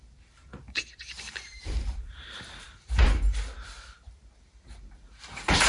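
Wooden interior door being opened, with clicks and rustling, a loud thud a little past two and a half seconds in, and a louder burst of commotion near the end.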